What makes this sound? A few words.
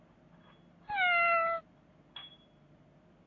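cat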